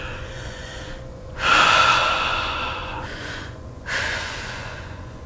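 Slow, deep audible breaths taken during meditation, three long breaths of a second or two each, the second the loudest.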